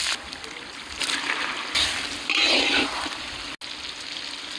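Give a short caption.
Whole spices and dried red chillies crackling and sizzling in hot oil in a large aluminium kadai, stirred with a spoon.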